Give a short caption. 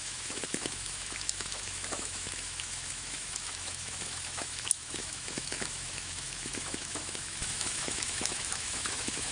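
Steady rain falling, an even patter with many separate close drops ticking and a few louder drops now and then.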